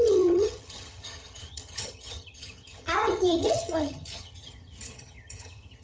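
A young child's voice, two short high-pitched vocalizations at the very start and about three seconds in. In the gaps are faint metallic clicks of flat washers and nuts being handled onto U-bolts.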